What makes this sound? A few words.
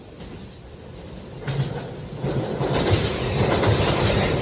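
train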